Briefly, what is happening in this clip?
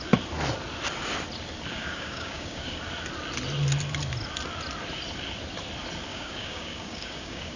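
Night insect chorus, crickets chirring steadily.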